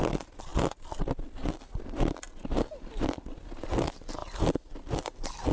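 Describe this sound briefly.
Ice being bitten and chewed close to the microphone.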